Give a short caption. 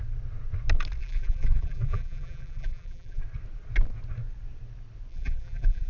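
Ice axe picks striking and biting into frozen water ice.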